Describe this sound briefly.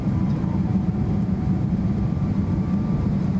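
Steady cabin noise of a Boeing 777-300ER on final approach with flaps extended, heard from a seat over the wing: a low rumble of its GE90 engines and airflow, with a few faint steady whine tones above it.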